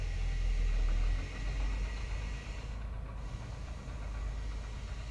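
Forklift engine running steadily, holding the hydrostatic pump while it is lowered into place, louder for about a second near the start. A thin steady whine sits above the engine.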